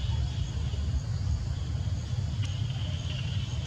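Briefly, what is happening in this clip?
Outdoor insect ambience.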